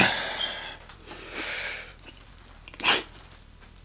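A man's sharp, forceful exhales as he curls a heavy kettlebell, about one every second and a half: the breathing of exertion on each rep. The first blast, right at the start, is the loudest.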